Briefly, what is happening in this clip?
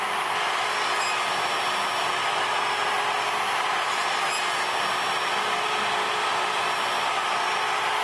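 ShapeOko CNC mill's router spindle cutting MDF with an end mill, a steady high motor whine over the rasp of the cut, with the dust-shoe vacuum drawing air through its hose at the same time.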